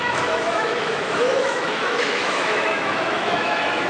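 Spectators' voices and calls during youth ice hockey play, with one voice calling out louder about one and a half seconds in. Short sharp scrapes and clacks of skates and sticks on the ice are heard a few times.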